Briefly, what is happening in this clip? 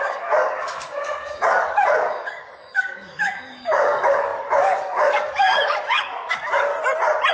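Several dogs barking and yapping at once in shelter kennel pens.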